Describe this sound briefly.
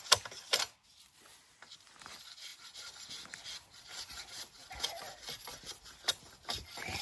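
Machete blows on a bamboo pole: a couple of loud knocks.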